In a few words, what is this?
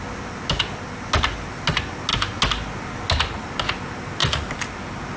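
keyboard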